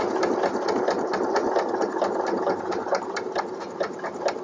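Pfaff Ambition 610 computerized sewing machine stitching steadily through a thick stack of denim, cotton and stretch fabric. Its motor runs under an even, rapid ticking of needle strokes.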